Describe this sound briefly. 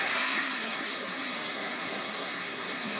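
Strip-cutting shredder running steadily, its rotary cutters slicing wet used plastic bags into strips.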